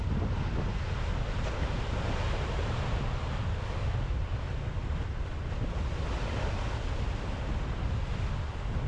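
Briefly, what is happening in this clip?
Wind buffeting the microphone over the rushing bow wash of a sailing brigantine under way.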